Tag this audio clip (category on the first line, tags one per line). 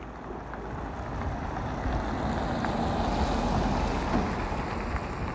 Soundscapes > Urban
bus
transportation
vehicle